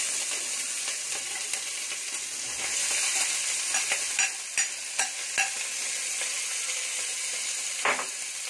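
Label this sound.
frying onions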